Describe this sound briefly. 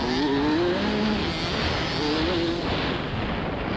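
Youth dirt bike engine revving hard through the gears on a motocross track, heard from the bike itself: its pitch climbs again and again, dropping at each shift, over a steady rush of wind noise.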